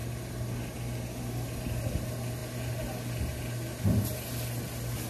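A machine's steady low hum over background noise at a street food stall, with a short knock about three and a half seconds in followed by a brief hiss.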